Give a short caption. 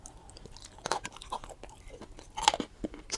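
Chalk pieces being bitten and chewed, with irregular sharp crunches.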